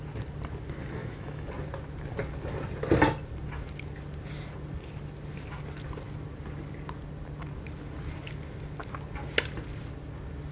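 Hands tearing apart a piece of crispy fried chicken breast, with faint crackling of the coating and soft squishy tearing of the meat, over a steady low hum. A brief louder noise comes just before three seconds in and a sharp click about nine seconds in.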